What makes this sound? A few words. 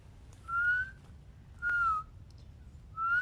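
whistling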